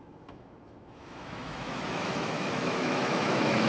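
Road and wind noise of a car driving with its windows down, fading in about a second in and growing steadily louder.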